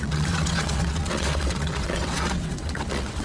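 Small clicks and smacks of someone chewing and picking at fried chicken with their fingers inside a car, over a steady low hum; part of the hum stops about two and a half seconds in.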